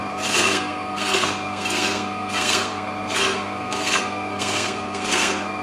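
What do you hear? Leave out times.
Male thread chaser cutting threads into a spinning apricot-wood tenon on a wood lathe at low speed.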